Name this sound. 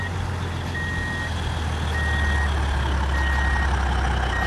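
reversing alarm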